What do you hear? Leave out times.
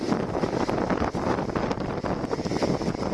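Longboard wheels rolling over rough asphalt: a steady gritty rumble dotted with small clicks from the road surface, with wind on the microphone.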